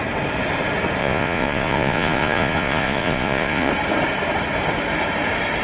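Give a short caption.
Empty freight wagons of a coal train rolling past, with a steady clatter of steel wheels on the rails.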